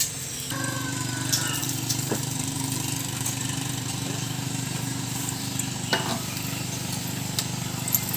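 Small red boat engine running steadily, growing louder and fuller about half a second in, then holding a steady pitch.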